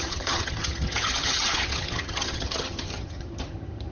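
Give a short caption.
Trading-card pack wrapper being pulled open and crinkled by hand.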